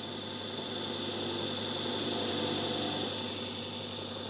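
Sorby ProEdge sharpener motor running steadily with a constant high whine over a low hum. It spins a rouge-charged leather honing wheel on a pigtail mandrel while the edge of a steel wad punch is held against it for stropping.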